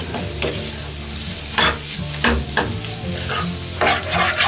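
A spatula stirring and scraping a dry, crumbly egg and ivy gourd fry in a non-stick frying pan, with a light sizzle underneath. There is an irregular scrape every half second to a second.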